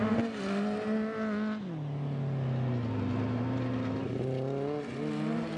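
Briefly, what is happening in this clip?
Several race cars' engines running hard on track, revving up and dropping back again and again as they accelerate and lift, with overlapping engine notes from more than one car.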